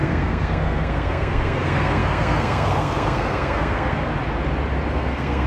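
Steady low rumble of distant road traffic, a quiet outdoor ambience.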